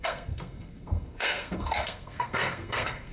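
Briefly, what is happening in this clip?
Shoes being pulled off and set down on a hard floor.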